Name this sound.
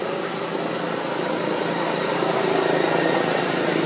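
engine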